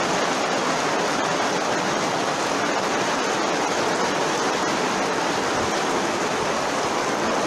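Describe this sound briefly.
Heavy thunderstorm rain pouring down steadily.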